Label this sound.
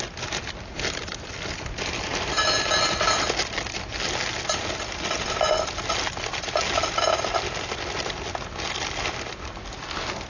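dog food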